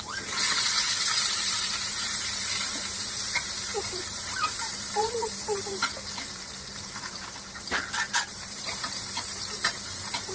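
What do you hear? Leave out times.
Whole fish shallow-frying in hot oil in a wok: a steady sizzle with scattered light clicks and pops.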